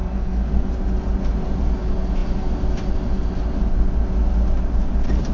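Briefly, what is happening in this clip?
Autosan M12LF CNG city bus heard from the driver's cab while driving: a loud low engine and road rumble.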